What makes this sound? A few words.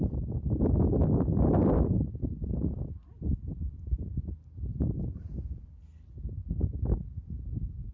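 horse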